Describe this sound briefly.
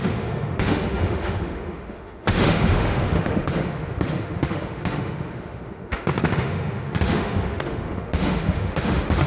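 Daytime aerial fireworks display.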